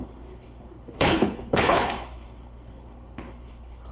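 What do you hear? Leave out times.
Claw hammer striking the wooden mirror frame in short clusters of sharp knocks.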